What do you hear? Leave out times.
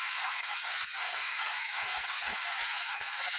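Chopped tomatoes, coriander leaves, green chillies and garlic sizzling steadily in oil in a frying pan, being fried down until their juices cook off.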